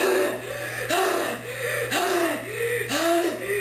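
A boy's voice making a steady run of short wordless sounds, each one rising and falling in pitch, about two a second.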